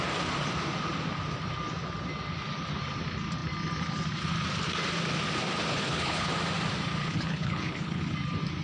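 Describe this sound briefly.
Road traffic going by, its noise swelling and fading several times over a low steady engine hum.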